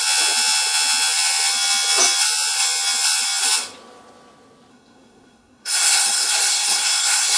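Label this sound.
tattoo machine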